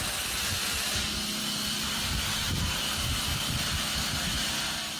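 Steady rushing noise with uneven low rumbles, fading out at the very end.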